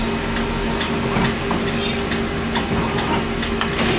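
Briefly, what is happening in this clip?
Office colour photocopier running a copy job: a steady low hum with scattered faint ticks and clicks from its mechanism as it goes from scanning the original to printing.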